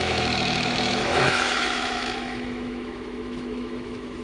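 Electric fillet knife running with a steady hum, louder and rougher for the first two seconds or so as the blades cut through blue catfish flesh.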